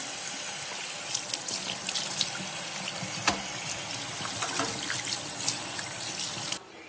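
Tap water running into a stainless steel sink as cleaned blue crabs are rinsed by hand, with scattered clicks of the shells knocking together. The water shuts off suddenly near the end.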